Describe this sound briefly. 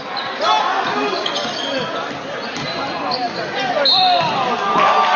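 Live gym sound of a basketball game: a ball dribbling on the hardwood court, sneakers squeaking, and players and spectators calling out in a large hall.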